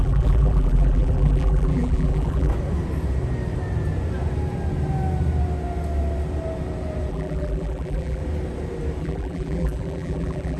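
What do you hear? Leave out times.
Inside a city bus under way.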